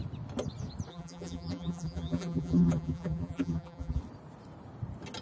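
Several short plastic clicks and rubbing as a headlight bulb is worked by hand into the socket at the back of a headlight housing, with small birds chirping in the background.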